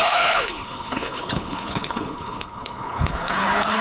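Two USB rechargeable handheld fans switched on and off at their push buttons. The bladeless fan's motor whine steps up in pitch and winds down about half a second in. Then come several button clicks, and about three seconds in the bladed mini fan starts, its lower motor hum rising as it spins up.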